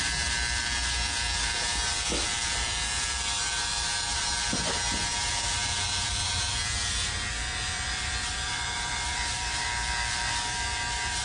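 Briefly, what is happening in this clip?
Cordless electric hair clippers buzzing steadily while cutting a fade on the side of a man's head.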